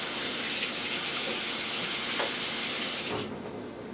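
Steady rush of running water, as from a tap, that stops abruptly about three seconds in.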